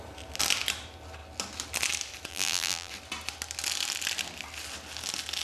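Dusty fabric filter sleeve on a homemade vacuum's filter cylinder being handled and pulled at: irregular rustling and crinkling of the cloth.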